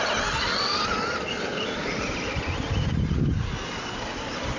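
1/10-scale radio-controlled stadium trucks racing on a dirt track, their motors whining and gliding up and down in pitch as they speed up and slow down. A low rumble comes in about three seconds in.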